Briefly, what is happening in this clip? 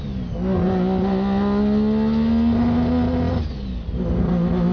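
Street-ported turbocharged Mazda RX-7 rotary engine, heard from inside the cabin, pulling hard on zero boost.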